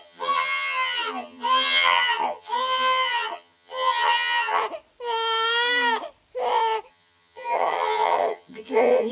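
A young baby crying, a string of about eight wails of about a second each with short pauses for breath between them.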